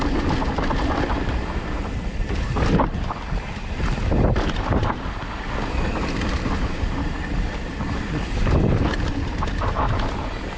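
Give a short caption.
Mountain bike rolling fast down a dirt singletrack, with wind rushing over the handlebar-mounted microphone and tyre noise on the dirt.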